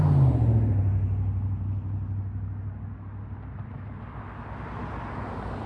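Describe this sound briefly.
Road traffic passing on a highway.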